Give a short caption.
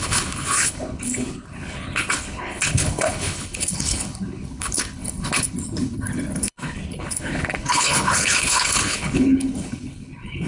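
Hands swishing and rubbing grapes in water in an aluminium pot: splashing with irregular clinks and clatter against the metal pot.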